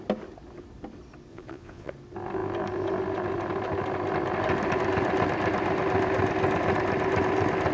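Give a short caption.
Electric domestic sewing machine running a zigzag stitch in two runs.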